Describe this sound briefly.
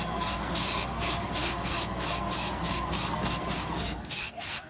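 Aerosol spray paint can hissing in quick repeated bursts as paint is sprayed.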